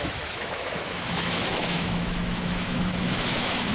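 Small waves lapping on a lochside shingle shore, with wind on the microphone. A steady low hum comes in about a second in.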